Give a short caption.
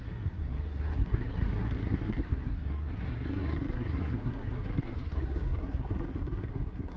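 Motorcycle engine running steadily at low speed while riding over a rocky dirt trail, with scattered clicks and knocks from stones under the tyres.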